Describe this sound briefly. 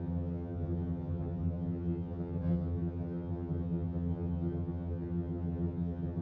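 Airliner cabin noise in flight: a steady low rumble of jet engines and rushing air, holding level without change.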